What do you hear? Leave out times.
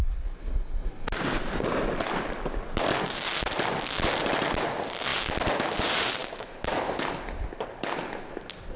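Aquarius 25-shot fireworks cake (Thor line) firing a quick string of shots and bursts.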